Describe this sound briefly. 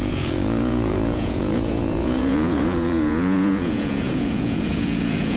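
Motocross dirt bike engine under hard riding, its pitch climbing and dropping over and over as the rider accelerates, shifts and backs off around the track, heard close up from the bike.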